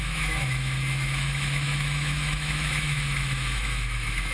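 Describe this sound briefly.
Caterham Seven's engine heard onboard at racing speed, its revs climbing and dropping back several times through the gears. Heavy wind noise over the open cockpit runs underneath.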